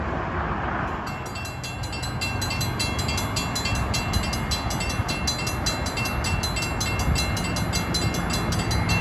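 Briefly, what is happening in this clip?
Railroad crossing warning bell ringing in a rapid, even rhythm, over the low rumble of an approaching Amtrak Pacific Surfliner train that grows a little louder.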